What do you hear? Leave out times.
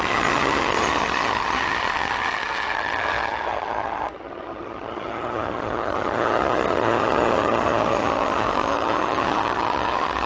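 Passenger trains on the line.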